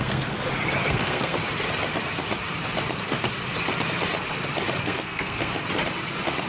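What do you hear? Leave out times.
A miniature railway train approaching and passing close by: the wheels of the locomotive and carriages clatter and click rapidly over the rail joints.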